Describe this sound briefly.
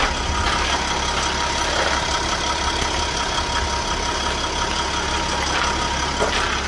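A steady low vehicle rumble.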